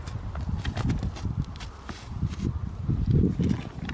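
Horse stepping over hay and frozen ground and nosing up to a handful of treats held close to the microphone: a run of uneven clicks and soft thuds.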